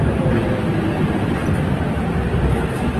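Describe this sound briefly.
City bus running, heard from inside the passenger cabin.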